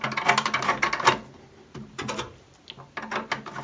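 A screwdriver working a mounting screw in a sheet-metal computer case: a run of quick metal clicks and scrapes, a short pause, then more clicks.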